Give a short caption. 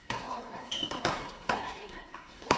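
Badminton rally: repeated sharp racket hits on the shuttlecock and thuds of players' feet on the court, echoing in a large hall.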